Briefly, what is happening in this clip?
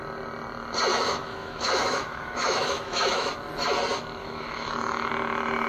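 SaberForge lightsaber's sound board playing a steady blade hum, with swing whooshes as the lit blade is waved.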